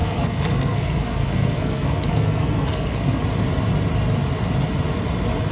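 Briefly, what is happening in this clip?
Ramyeon soup boiling in a small pot on an induction hob.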